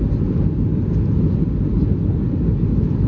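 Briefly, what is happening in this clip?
Steady low cabin noise of an Airbus A320-214 in descent, heard inside the cabin: its CFM56-5B engines and the airflow over the fuselage, with no change in level.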